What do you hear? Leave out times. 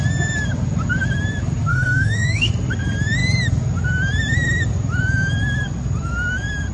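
Newborn macaque crying.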